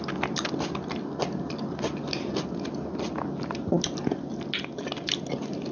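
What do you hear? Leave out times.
Close-miked mouth sounds of someone chewing a soft, sticky green grape mochi: wet smacks and sharp little clicks at irregular intervals.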